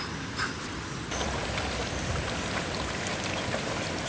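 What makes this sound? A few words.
footsteps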